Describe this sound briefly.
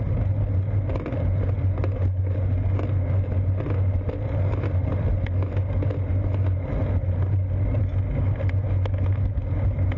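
Loud, steady low rumble of a bicycle rolling along a concrete sidewalk, picked up through a GoPro camera housing clamped to the seat post, with scattered short knocks from bumps and joints in the pavement.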